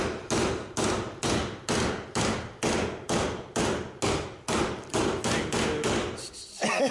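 A large hammer beating the dented sheet-metal wheel arch of a Nissan Bluebird, hammering out accident damage. It strikes steadily about twice a second, each blow ringing briefly, and stops about a second before the end.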